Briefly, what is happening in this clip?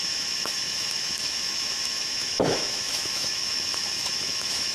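A blade chopping into a rotten log to break out punk wood.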